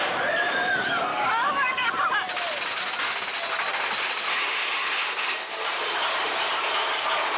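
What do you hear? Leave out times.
Mine-train roller coaster climbing its chain lift hill: a long, steady mechanical clatter from the train and lift.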